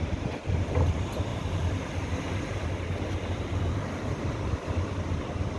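Wind buffeting the microphone on the open deck of a moving cruise boat, over the boat's engine and the rush of the sea.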